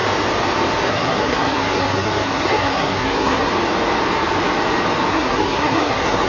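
Steady machinery hum in a large workshop hall, with a faint constant whine above it.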